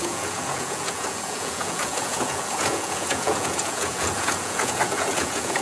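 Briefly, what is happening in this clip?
GENOX GCV600 combo shredder-granulator running under load, its cutter shafts crunching through plastic scrap: purge lumps and tangled strands.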